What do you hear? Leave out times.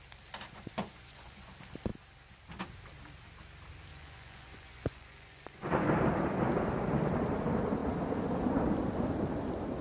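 Steady rain with sleet, with scattered sharp ticks of drops striking.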